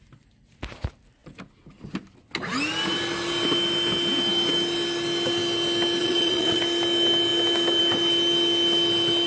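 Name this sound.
vacuum cleaner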